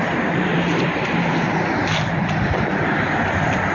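Steady outdoor background noise: a continuous hiss with a faint low hum under it, and a brief tap a little before three seconds in.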